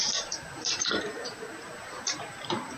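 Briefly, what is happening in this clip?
Shrink-wrapped DVD case being handled and put down.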